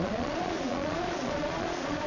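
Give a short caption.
Rotrex-supercharged Suzuki Hayabusa 1400cc inline-four engine of an autocross buggy running loudly on a roller dyno.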